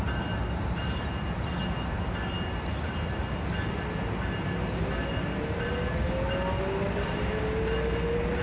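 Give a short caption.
Amtrak Pacific Surfliner passenger train pulling slowly out of the station.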